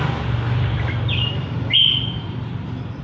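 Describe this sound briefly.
Caged red-whiskered bulbuls singing in a duel, in short loud sweeping phrases.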